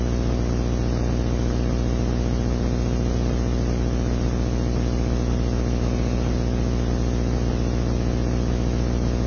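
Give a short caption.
A steady, unchanging low hum with a layer of hiss over it, picked up inside the stationary rally car.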